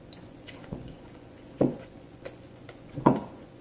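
Close-up eating sounds from someone eating with their fingers: light clicks and patter of fingers picking food off a plate, and mouth sounds of chewing and lip smacking, two of them louder, a little under two seconds in and again about three and a quarter seconds in.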